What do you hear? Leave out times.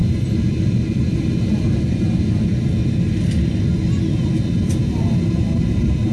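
Cabin noise of a turbofan airliner descending, heard beside the engine: a steady deep rumble with faint, even whining tones above it.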